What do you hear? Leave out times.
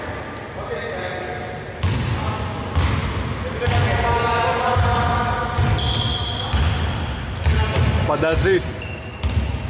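Basketball being bounced on a gym's hardwood court.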